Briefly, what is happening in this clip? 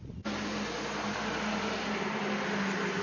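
A motor drones steadily with a constant hum.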